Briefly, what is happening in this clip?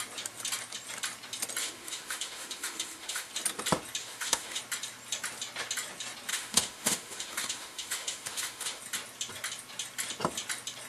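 Steady ticking of a mechanical clock, with a few sharper clicks of brass clock-movement parts being handled as the wheel pivots are worked into the plates.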